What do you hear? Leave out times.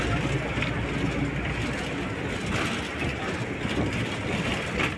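Steady running noise of a moving vehicle, heard through an open side window, with a low hum and a few sharp clicks.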